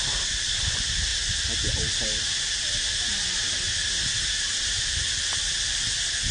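Steady high-pitched insect chorus in several bands, with a few faint, short voice-like sounds about one and a half seconds in.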